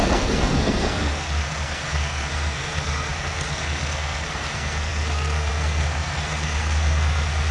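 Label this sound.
freight train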